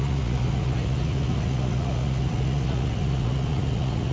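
Helicopter in flight heard from on board: a loud, steady drone of engine and rotors with a strong constant low hum.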